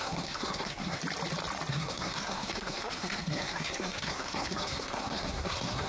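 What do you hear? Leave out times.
Water pouring steadily from a pipe into a garden pond, splashing onto the surface.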